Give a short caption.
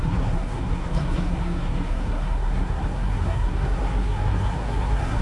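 Mercedes-Benz Unimog U 406's diesel engine running steadily under way, a deep, even rumble with no change in pace, picked up by a camera mounted on the truck.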